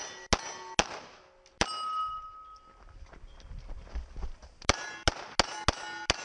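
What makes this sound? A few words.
pistol shots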